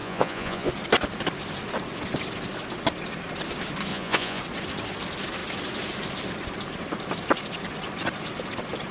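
Steady hiss with scattered sharp clicks and knocks of things being handled and set down on a kitchen counter, ending with a knife tapping through eggplant onto a plastic cutting board.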